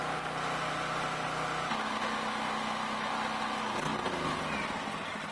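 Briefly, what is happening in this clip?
FIRMAN H03652 dual fuel portable generator running steadily on propane while powering a portable radiant heater.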